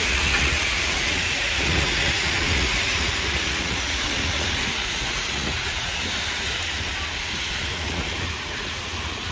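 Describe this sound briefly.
Street traffic on a rain-soaked road.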